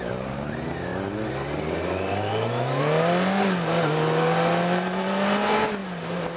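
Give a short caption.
Car engine heard from inside the cabin, pulling away and accelerating.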